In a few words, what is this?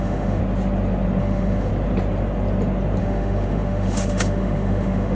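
room hum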